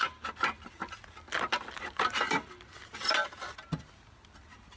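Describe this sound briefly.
Metal clicks and clunks of a cover being worked loose and lifted off the underside of a Honda HRU216 lawn mower by hand.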